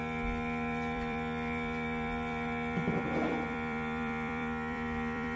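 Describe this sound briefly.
Electric vacuum pump of a Chef Elite vacuum marinator running with a steady hum, drawing the air out of the marinating canister through its hose. A few light ticks sound over it.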